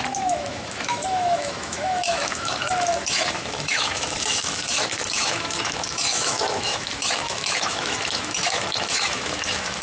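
Biuli dal bori (sun-dried lentil dumplings) frying in hot oil in a kadai, sizzling, while being stirred, with frequent sharp clicks and scrapes.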